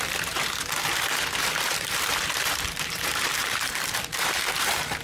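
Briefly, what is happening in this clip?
Thin clear plastic bags crinkling and rustling without pause as small packets of diamond painting drills are handled and slipped back into their plastic pack.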